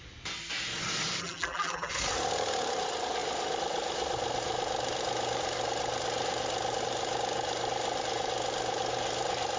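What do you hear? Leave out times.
Honda 3.5-litre V6 idling with a fast, steady ticking, knocking rattle from the front of the engine: the chatter of a failing hydraulic timing belt tensioner that has leaked its fluid and no longer holds pressure on the tensioner pulley.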